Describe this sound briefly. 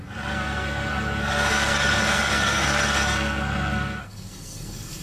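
A machine running steadily with a hum and a whine.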